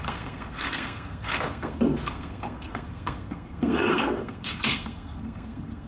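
Paper and notebooks being handled on a desk: pages rustling and covers moving in several short bursts, with two sharp clicks near the end.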